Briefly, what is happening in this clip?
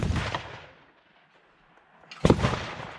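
Shotgun fired at clay targets: four loud shots in two pairs.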